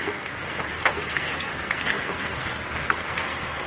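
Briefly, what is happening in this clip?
Heavy downpour of rain with hail: a steady hiss broken by scattered sharp ticks of hailstones striking.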